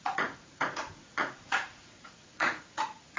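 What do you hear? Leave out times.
Table tennis rally.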